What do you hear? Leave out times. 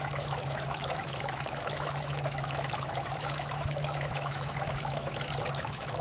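Tiered outdoor floor fountain running: water trickling and pouring steadily from bowl to bowl, with a steady low hum underneath.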